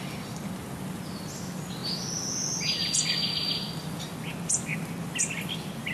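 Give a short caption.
Birdsong ambience.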